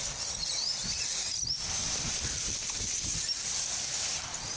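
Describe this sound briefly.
Outdoor ambience: a steady high hiss with a few faint short chirps, over irregular low rumbling on the microphone.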